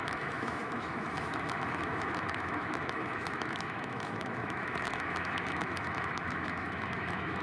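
An ATR 72-202's two turboprop engines running with a steady drone as the airliner rolls along the runway for takeoff, with crackling clicks throughout.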